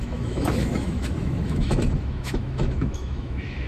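Sprinter van's sliding side door unlatched with a sharp click at its handle and slid open, with a few more knocks as it rolls along its track and comes to rest part-way open, held by the newly installed door stop.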